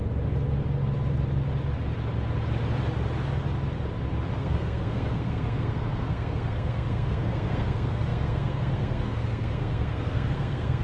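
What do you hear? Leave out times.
Caledonian MacBrayne car ferry Coruisk's engines running under way with a steady low hum and a faint steady whine as the ship pulls away from the pier, its wash churning the water. Wind buffets the microphone.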